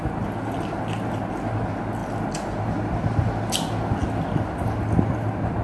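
A person chewing a mouthful of spaghetti with a few short, sharp mouth clicks, over a steady low hum.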